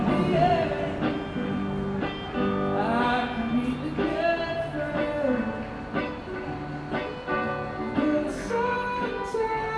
U Eberswalder Str. (Berlin), Berlin, Deutschland - UEberswalderStrasse20220408
8 April 2022